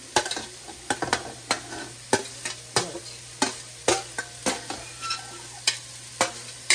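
Metal spoon scraping and knocking against a stainless steel platter as chopped vegetables are pushed off it into a pot, with a sharp clink about twice a second.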